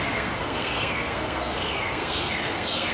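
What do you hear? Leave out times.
Small birds calling.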